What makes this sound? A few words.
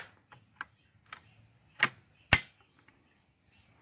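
air rifle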